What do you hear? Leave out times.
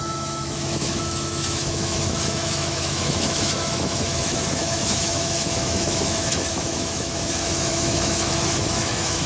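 New Holland 3550 AL combine harvester running steadily under load while harvesting sunflowers: a continuous machine drone with a few steady held tones.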